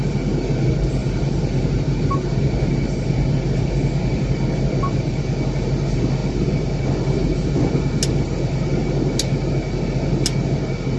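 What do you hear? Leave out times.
Steady low hum inside a vehicle cabin.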